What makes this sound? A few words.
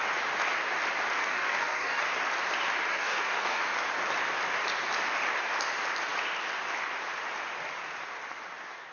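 applause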